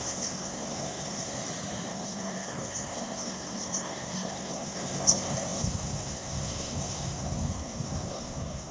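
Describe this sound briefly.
Open-air bush ambience: a steady high hiss.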